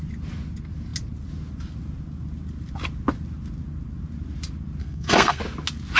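A few sharp knocks and clatters from handling a fishing rod, reel and line, the loudest about five seconds in and two more shortly after, over a steady low hum.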